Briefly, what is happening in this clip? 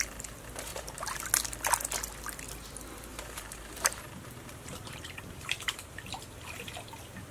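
Hands washing green onions, eggplant and cucumber in an earthenware basin of water: irregular splashing, trickling and dripping.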